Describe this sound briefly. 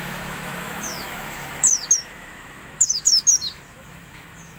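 Caged omyokan songbird twittering ('ngeriwik').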